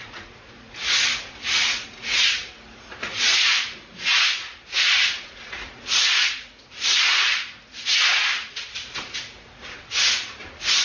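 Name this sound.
broom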